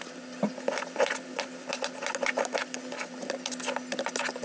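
Knife cutting watermelon into chunks: irregular crisp clicks and taps of the blade through the juicy flesh and against a plastic container, over a faint steady hum.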